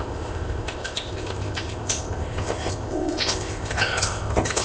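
Eating sounds at a meal table: scattered small clicks and taps of a spoon and hands against glass bowls and plates, with chewing, over a steady low hum.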